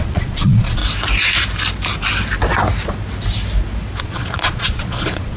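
Glossy pages of a hardcover book being turned and handled: faint, scattered paper rustles and small ticks, with a soft thump about a second in.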